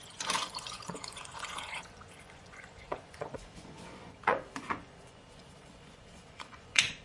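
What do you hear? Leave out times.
Kitchen handling sounds: scattered light knocks and clinks of dishes and glass.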